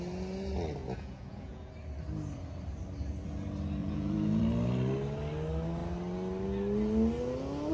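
McLaren twin-turbo V8 accelerating hard away down the road. Its pitch dips briefly about half a second in, then rises steadily for several seconds, loudest near the end.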